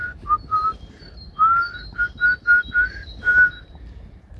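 A person whistling a quick little tune of about a dozen short notes. The notes sit mostly on one pitch, with two lower notes near the start and a slide up in the middle, and the tune stops about three and a half seconds in.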